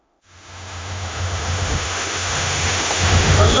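Wind buffeting the microphone aboard a cabin cruiser under way, over the low, steady hum of its engines; it fades in after about half a second of silence.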